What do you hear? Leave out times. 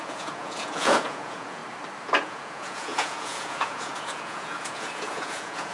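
Cardboard shipping box being opened by hand.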